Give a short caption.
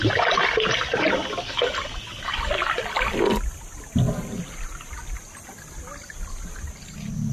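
Canoe paddling: a paddle dipping and splashing in the river, with irregular knocks and water dripping.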